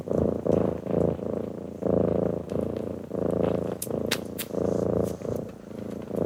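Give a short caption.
Kitten purring steadily and faintly, the purr pulsing in a regular rhythm with its breathing.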